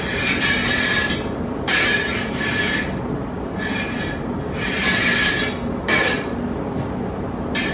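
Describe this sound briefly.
Steel smallsword blades scraping and clinking against each other, about nine short contacts with pauses between: the master engaging the student's blade and the student thrusting along it.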